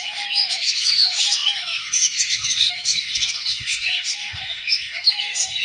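A colony of budgerigars chattering and warbling continuously, many birds at once, with a lower, steady note repeating about once a second underneath.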